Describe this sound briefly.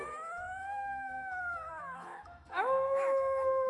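Husky puppy howling: three long howls in a row, each holding a steady pitch and ending in a downward slide.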